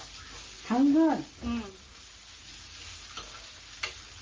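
Julienned carrots sizzling as they are stir-fried in a little oil in a frying pan, with a spatula stirring and now and then tapping sharply against the pan.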